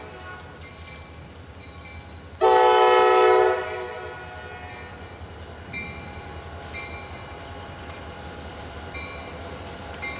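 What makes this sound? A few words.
train horn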